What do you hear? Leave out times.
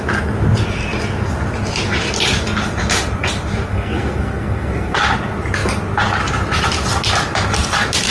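A cardboard toilet-roll food puzzle scraping and tapping on a wooden floor as a cat noses and paws at it, giving irregular light clicks and rustles.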